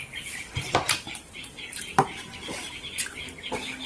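Mukbang eating sounds: a metal spoon clinking on a plastic plate while fried fish is picked apart, with a few sharp clicks about a second apart.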